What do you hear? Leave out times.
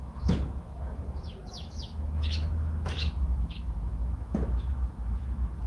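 Young kitten mewing.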